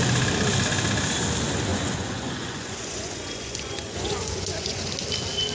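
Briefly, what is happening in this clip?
Road traffic on a highway.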